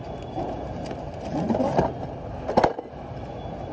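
Items being pulled and shifted out of a warehouse storage bin: a few short knocks and scrapes, the sharpest about two seconds in and again just before three seconds, over a steady low rumble.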